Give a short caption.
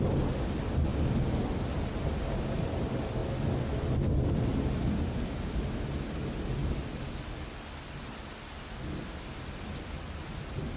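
Steady rain falling.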